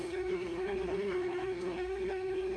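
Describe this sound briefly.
Handling noise as a washing machine shock absorber is worked into place in the cabinet base: a faint click.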